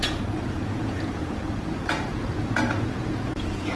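A metal ladle clicking lightly against a stainless steel pot three times as the syrup is stirred, over a steady low background rush.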